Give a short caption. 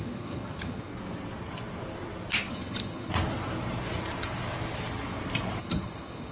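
K'nex plastic connectors and rods clicking as they are snapped together by hand: a few scattered sharp clicks.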